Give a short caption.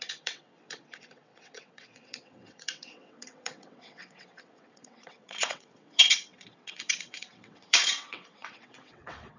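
Scattered light metallic clicks, clinks and knocks of hands handling bolts, tools and wiring while installing an electric motor in a Surron e-bike frame.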